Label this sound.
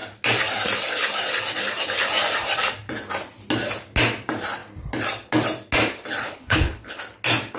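spoon in pan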